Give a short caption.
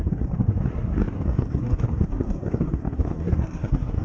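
Ice boat sailing over lake ice.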